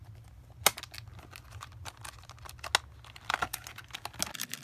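Plastic phone-case packaging handled and opened: crinkling and rustling with scattered clicks, two sharp clicks about a second in and just before three seconds, and a flurry of crinkling near the end.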